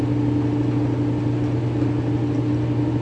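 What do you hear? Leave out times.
Direct-drive top-loading washing machine in its spin cycle.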